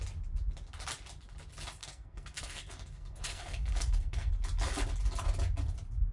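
A trading card in a clear plastic sleeve being handled and slid into a rigid plastic holder by gloved hands, giving a series of short plastic rustling and scraping sounds, over a low steady hum.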